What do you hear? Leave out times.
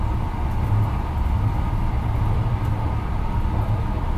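Marine Liner electric train running at speed, heard from inside the passenger car: a steady low rumble of wheels on rail with a faint steady hum above it.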